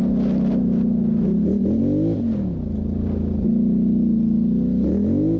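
Polaris Sportsman XP 1000 ATV's parallel-twin engine running under throttle at a steady pitch, rising and falling twice as the throttle is worked, about one and a half seconds in and again near the end.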